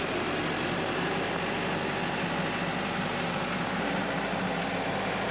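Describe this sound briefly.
TYM tractor's diesel engine running steadily while its loader works.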